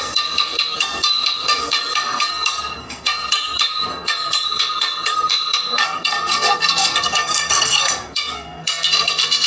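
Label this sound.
chipping hammer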